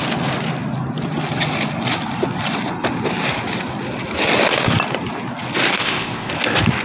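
Footsteps crunching through dry fallen leaves and cut brush, with a few louder crunches in the second half; gentle water lapping at the bank before that.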